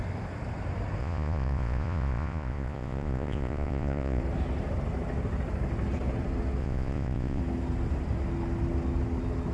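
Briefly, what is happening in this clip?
Steady low vehicle rumble outdoors.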